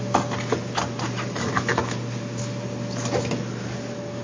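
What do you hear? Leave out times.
Scattered clicks and knocks of a hand working inside a front-loading washer's drum and along its rubber door seal.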